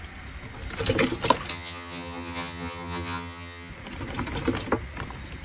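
Water dribbling and splashing with scattered small wet taps as a catch of live freshwater fish is tipped out of a container.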